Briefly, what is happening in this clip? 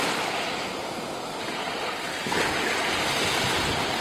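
Small sea waves breaking and washing up a sandy shore.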